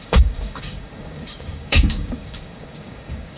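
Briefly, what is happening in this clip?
Pickaxe striking hard, rocky dirt floor.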